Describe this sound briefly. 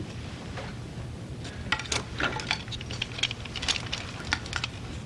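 Clothes hangers clicking and fabric rustling as garments are pulled from a wardrobe.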